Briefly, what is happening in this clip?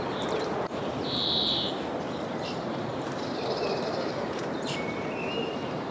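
Outdoor ambience.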